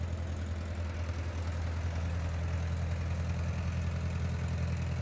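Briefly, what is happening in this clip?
1958 Ford 641 Workmaster tractor's four-cylinder gasoline engine running steadily at low throttle while the tractor is driven.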